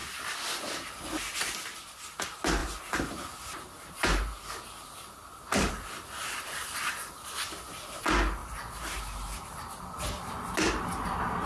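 About five separate light knocks and clicks of kitchen items being handled and set down, with quiet between them.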